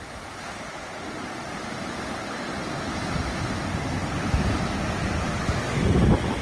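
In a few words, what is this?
ocean waves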